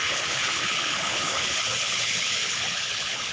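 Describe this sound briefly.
Traffic on a rain-soaked road: cars and motorbikes passing, tyres hissing on the wet asphalt in a steady wash of noise.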